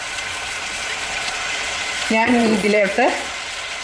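Sliced onion, beans and peppers frying in an oiled steel wok, a steady sizzle as green chili sauce is poured in. A voice speaks briefly a little past halfway.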